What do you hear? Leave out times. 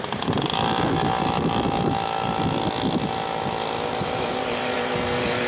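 Small two-stroke 50 cc Puch engines, on a Puch Maxi moped and on a mini quad, revving up and down as they ride in mud.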